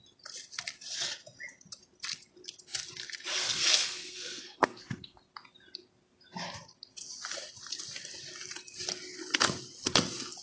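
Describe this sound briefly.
Hands squeezing and kneading a lump of wet cement in a tub of cement-clouded water, giving irregular squelches, splashes and drips, a few of them louder.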